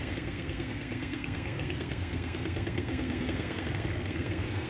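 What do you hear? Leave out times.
A diesel-electric locomotive hauling an express train approaches.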